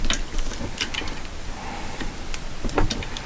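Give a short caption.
Irregular light metallic clicks and taps of a small tool and brass lamp and gimbal fittings being handled, as a fitting at the lamp's base is worked loose.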